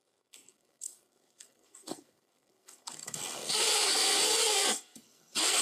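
Cordless impact driver driving a screw through a metal blind mounting bracket into the wall: a few light handling clicks, then one loud run of about a second with a wavering pitch, and a shorter burst near the end.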